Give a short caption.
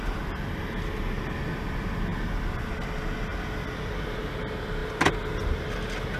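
Inside a vehicle's cabin while driving slowly on a rough dirt track: steady engine and tyre rumble with a steady hum.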